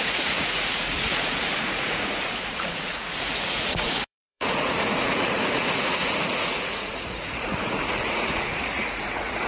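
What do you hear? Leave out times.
Small waves breaking and washing up a beach.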